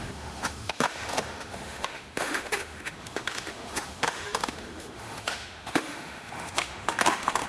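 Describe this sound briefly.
Skateboards rolling on smooth concrete, with repeated sharp clacks of tails popping and boards landing during flatground trick attempts.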